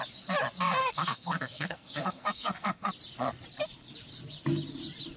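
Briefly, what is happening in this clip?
Greens and tomatoes sizzling in a wide frying pan, with a few spoon clicks against the pan.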